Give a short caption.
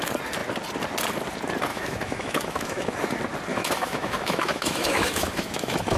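Footsteps of several people running past, an irregular patter of shoes striking the road, with faint voices in the background.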